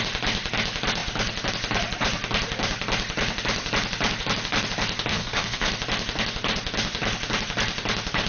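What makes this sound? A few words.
boxing training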